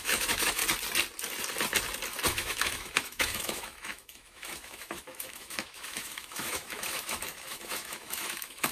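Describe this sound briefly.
Plastic poly mailer crinkling and crackling irregularly as a rolled-up jacket is pushed into it and the bag is squeezed flat.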